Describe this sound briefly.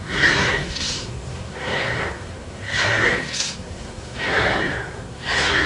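A person's faint, rhythmic breathing from the exertion of deep bodyweight squats.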